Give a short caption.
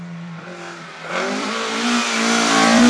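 Rally car engines at high revs on a tarmac stage.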